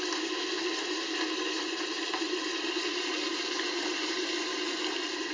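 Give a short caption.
Pork ribs, onion and carrot frying in an Afghan kazan: a steady sizzle with fine crackling.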